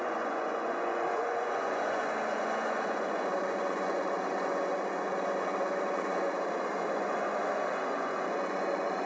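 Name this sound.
RC excavator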